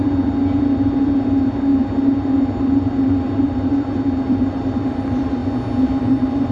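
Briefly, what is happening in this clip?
Metro train on rubber tyres heard from inside the car while running through a tunnel: a steady rumble of running noise with a constant low hum and faint steady whines from the drive.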